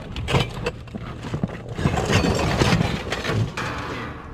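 Plastic trash bags crinkling and rustling, with irregular knocks and clatter of items, as hands rummage through a dumpster. It dies down near the end, leaving a low steady hum.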